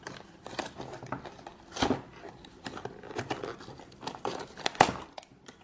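Cardboard toy box being torn open by hand: a run of short rips and crinkles, with a louder one about two seconds in and the loudest about five seconds in.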